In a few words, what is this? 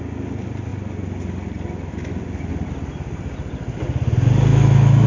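vehicle engine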